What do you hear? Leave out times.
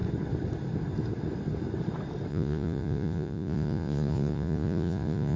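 Campfire burning with faint, sparse crackles over a steady low rumble.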